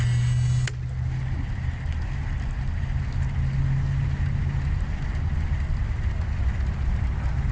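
A steady low rumble runs throughout, with one sharp click about half a second in, while a baitcasting reel is cranked through a retrieve.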